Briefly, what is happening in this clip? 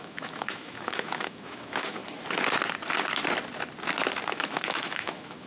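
Glossy plastic Dreamies cat-treat pouch being crinkled and squeezed in the hands: irregular sharp crackles that come in quick clusters with short pauses between them.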